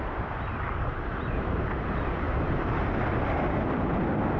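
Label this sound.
ocean waves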